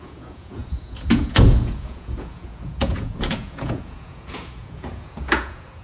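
Panelled interior closet doors being handled, opened and shut: a string of sharp knocks and clunks, the loudest about one and a half seconds in and a last one near the end.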